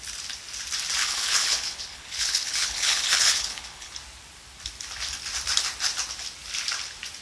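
Bubble wrap crinkling and rustling as a cat steps and shifts about in it. It comes in two stretches of faint crackly rustling, with a short lull about halfway through.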